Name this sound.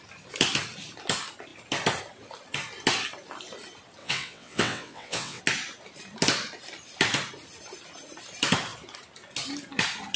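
wood knocking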